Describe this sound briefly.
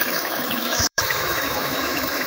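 Curry gravy simmering in a pot, a faint bubbling.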